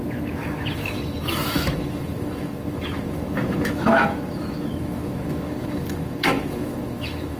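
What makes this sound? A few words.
lawn mower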